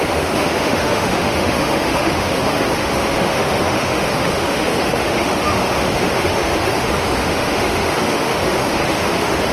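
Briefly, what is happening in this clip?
River water flowing in a steady, even rush.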